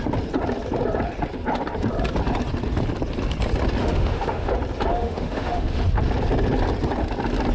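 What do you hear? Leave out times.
Full-suspension mountain bike descending a dry, rocky dirt trail at race pace. Wind rushes over the camera microphone, and tyres crunching on dirt and stones mix with the rattle and knock of the bike over bumps.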